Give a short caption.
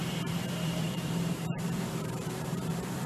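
Steady low machine hum over a background of noise.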